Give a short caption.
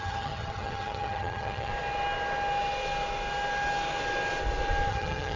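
Fendt 1050 tractor's diesel engine pulling a John Deere N530C air seeder: a low rumble under a steady high whine.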